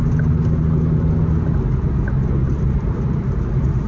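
Steady engine and road rumble heard inside a car's cabin while driving at highway speed.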